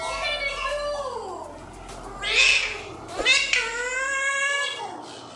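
Alexandrine parakeet calling: a long wavering call that falls in pitch, a short harsh squawk about two and a half seconds in, then another long call.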